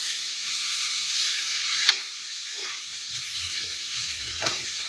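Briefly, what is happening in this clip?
Noodles, fried egg and potato sizzling in oil in a frying pan while they are stirred and tossed together, with a few short clicks of a spoon against the pan.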